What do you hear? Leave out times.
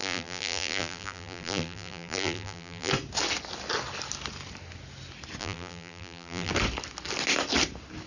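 Hands kneading and squeezing thick, bubbly slime: irregular sharp sticky pops and clicks as it is pressed, folded and pulled apart.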